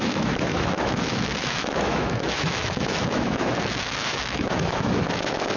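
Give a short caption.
Aerial fireworks shells launching and bursting in a rapid barrage, the bangs following one another with no real break.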